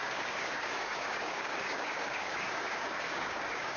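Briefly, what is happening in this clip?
Audience applauding: a steady round of clapping from many people.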